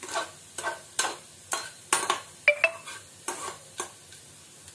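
Perforated steel spatula scraping and tapping against a kadhai while stirring cumin seeds frying in hot oil, about two strokes a second. Near the middle the spatula twice knocks the pan with a brief metallic ring. The stirring stops about four seconds in.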